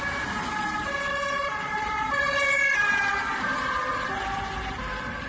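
Two-tone ambulance siren switching between a high and a low note, growing louder until about two and a half seconds in and then fading.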